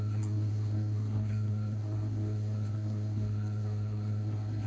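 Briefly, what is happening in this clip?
A steady low motor-like hum.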